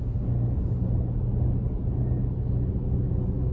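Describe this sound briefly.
Engine and tyre noise of a car at highway speed, heard inside the cabin: a steady low drone over road rumble.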